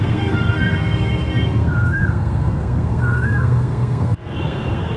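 Street background: a steady low traffic rumble, over which a short whistled note rises and falls three times, about once every 1.2 s. The sound cuts off abruptly about four seconds in and gives way to a different background.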